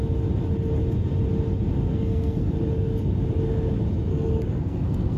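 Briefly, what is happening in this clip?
Steady cabin noise of an Airbus A320neo on final approach, heard from a window seat over the wing: a low rumble of airflow and its Pratt & Whitney PW1100G geared turbofan engines.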